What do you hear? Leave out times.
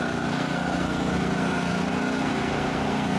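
Small petrol engine of a walk-behind aircraft tug running steadily as it moves a light aircraft.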